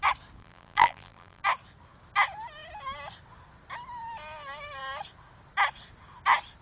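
A dog barking, about seven short sharp barks, with two stretches of long wavering high whining in the middle.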